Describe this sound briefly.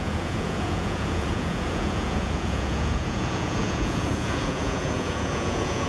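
Airplane passing overhead: a steady rumbling engine noise with a high whine that falls slowly in pitch.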